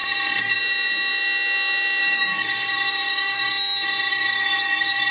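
CNC router spindle running at high speed as a small end mill cuts wood: a steady, high-pitched whine.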